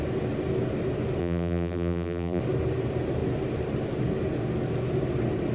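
Steady low hum of background room noise, unchanging throughout, with no distinct events.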